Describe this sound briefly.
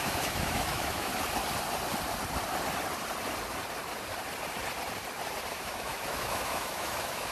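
Ocean surf breaking and washing up the beach, a steady rushing wash, with wind buffeting the microphone.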